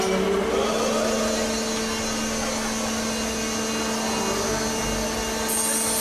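Soriani & Moser Top Star Tour fairground ride running: a steady machine hum that rises in pitch about a second in, then holds level. A high hiss joins near the end.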